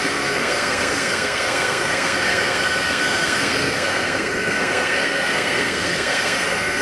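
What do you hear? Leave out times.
Three turbojet engines of a jet-powered semi truck running steadily with the truck standing still: a constant rush with a thin, steady high whine over it, and no pops or bursts.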